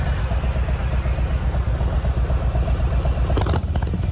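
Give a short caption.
Harley-Davidson Road Glide Special's Milwaukee-Eight 114 V-twin idling through its exhaust with a steady pulsing beat.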